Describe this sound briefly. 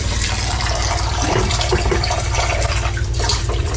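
Kitchen tap running into a bowl of leafy greens in a stainless steel sink, the water splashing over the vegetables as they are rinsed by hand. A few light knocks stand out over the steady flow.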